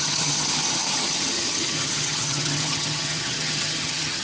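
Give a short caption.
N-gauge model train running, a Greenmax Meitetsu EL120 electric locomotive model: a high hiss of wheels on the rails over a low motor hum.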